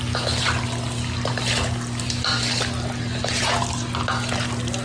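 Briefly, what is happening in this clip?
Two wooden spatulas stirring and tossing cubed chicken in a metal wok, with irregular scrapes and knocks of wood on the pan.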